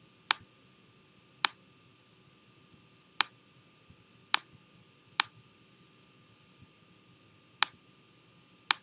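Computer mouse button clicking: seven sharp single clicks at uneven intervals, one to two and a half seconds apart, over faint room tone.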